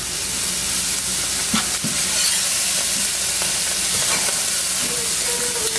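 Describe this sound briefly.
Scrambled eggs sizzling in a nonstick frying pan, with a utensil scraping and stirring them in quick, uneven strokes.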